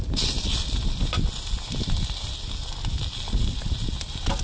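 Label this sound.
frying eggs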